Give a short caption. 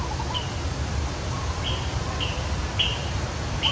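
Birds calling.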